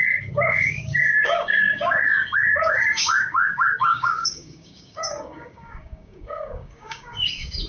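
White-rumped shama (murai batu) singing: a string of clear whistled notes that speeds into a quick run of short repeated notes, about five a second, around three and a half seconds in. After a brief pause it carries on with softer, varied phrases.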